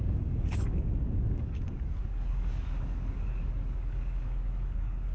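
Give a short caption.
Wind rumbling on the microphone.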